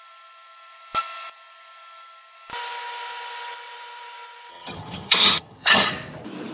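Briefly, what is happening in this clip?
Spindle shaper with a stacked groove cutter running with a steady whine.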